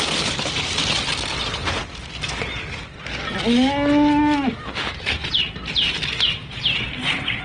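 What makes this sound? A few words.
rustling leaves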